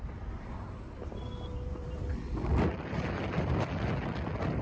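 Wind rushing in through an open car window and buffeting the microphone over the road noise of the moving car. It grows louder and gustier about two and a half seconds in.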